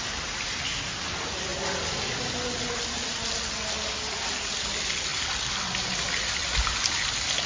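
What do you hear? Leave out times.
A stone-basin garden fountain splashing and trickling steadily.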